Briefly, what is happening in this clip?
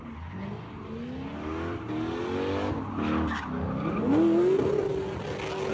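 Car engine revving up and down over and over while the car spins donuts, its tyres squealing and screeching on the pavement.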